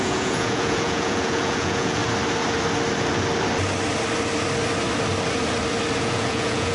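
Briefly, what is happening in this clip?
Steel coil slitting line running: steady machine noise with a constant motor whine whose pitch steps slightly a few times.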